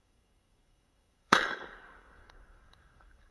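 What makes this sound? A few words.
shotgun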